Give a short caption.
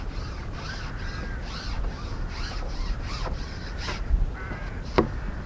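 Birds calling.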